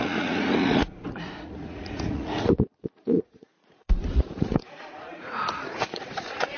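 Wind rushing on the microphone while riding a bicycle, cut off abruptly after about a second and a half. Then scattered clicks and knocks from the camera being handled while walking, with a brief gap of silence in the middle.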